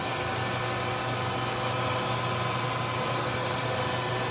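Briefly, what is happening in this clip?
Vertical milling machine running with a steady low hum and a steady whine, its table traversing under the spindle.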